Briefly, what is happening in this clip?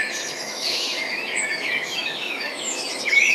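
A dense chorus of many small birds chirping and trilling at once.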